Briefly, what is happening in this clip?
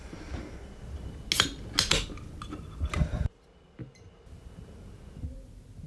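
Rustling and clattering as an aluminium drink can is handled.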